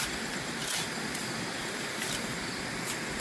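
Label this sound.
knocking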